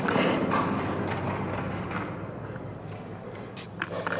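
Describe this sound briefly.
BMX bikes rolling and clattering on concrete, with sharp knocks and indistinct voices.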